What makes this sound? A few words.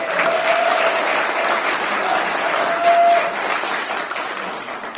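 applause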